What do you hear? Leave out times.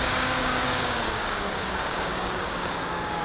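Electric motor and pusher propeller of an FX-61 Phantom flying wing, heard through its onboard camera: a steady buzzing whine over rushing wind.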